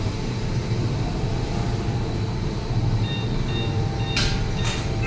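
Steady low hum with a noisy background, broken by two brief sharp clicks about a second before the end. Faint high tones at changing pitches come in over the last two seconds.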